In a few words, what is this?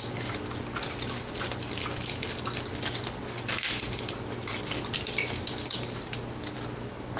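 lettuce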